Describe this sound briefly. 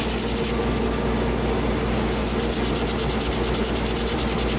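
Steel wool scrubbing the steel slide of a Kel-Tec P3AT pistol in short back-and-forth strokes, a steady scratchy rasp as it takes off the last of the surface rust.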